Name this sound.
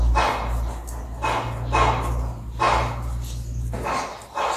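dog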